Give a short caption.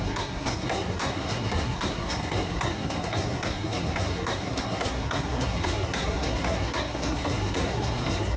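B&W 84K two-stroke slow-speed marine diesel running, heard close at the cylinder tops.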